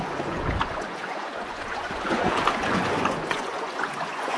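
Sea water washing and splashing against shore rocks: a steady rush with small, scattered splashes.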